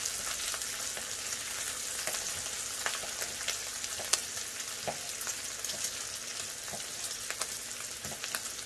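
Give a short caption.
Bacon frying on a Blackstone steel flat-top griddle: a steady high sizzle full of sharp crackling pops that eases off slowly.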